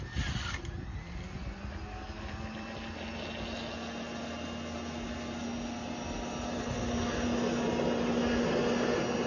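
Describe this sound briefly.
Electric centrifugal juicer motor starting up and running while star fruit (carambola) is pushed down the chute and shredded.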